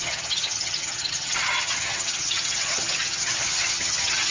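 Fish frying in hot oil in a pan: a steady sizzle with scattered small crackles and a few pops near the end.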